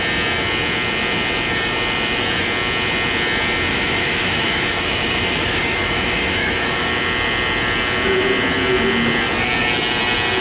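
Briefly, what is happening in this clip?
Electric hair trimmer running steadily with a constant buzz, cutting hair at the back of the head and neck.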